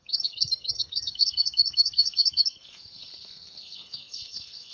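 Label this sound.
goldfinch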